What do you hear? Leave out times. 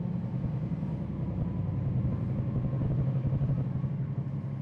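Cummins ISL9 diesel engine of a NABI 40-foot transit bus heard from inside the bus, running under way.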